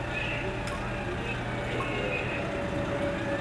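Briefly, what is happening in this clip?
Fire engine siren wailing in long, slow glides.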